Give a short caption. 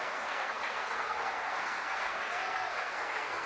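A congregation applauding steadily, with a few voices calling out faintly over the clapping.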